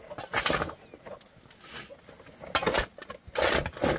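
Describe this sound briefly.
Long-handled digging tool striking stony soil, about twenty sharp blows at uneven intervals with a short pause.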